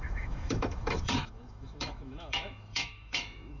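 A hammer strikes steel parts in a Nissan 240SX's front suspension about six times, roughly every half second, the later blows ringing metallically. The parts are stuck and are not coming out.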